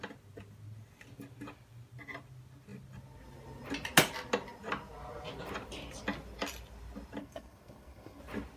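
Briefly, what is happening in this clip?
Light metallic clinks and knocks from air fittings and a coiled hose being handled, over a faint steady low hum.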